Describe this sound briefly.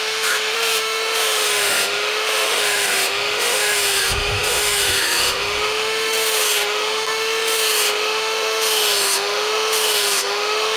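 Angle grinder with an abrasive disc grinding a steel knife blade.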